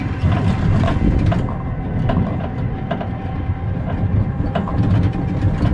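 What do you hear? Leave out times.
Kuba GL 1800 MAX tricycle climbing a rutted dirt track in low gear: its motor runs with a steady drone and a thin whine, while the trike's body rattles and knocks over the bumps.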